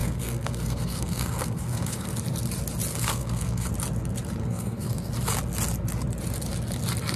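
Small printed wrapper around a tiny LOL Surprise doll accessory being crumpled and peeled open by hand: irregular crinkling and rustling, with sharper crackles now and then.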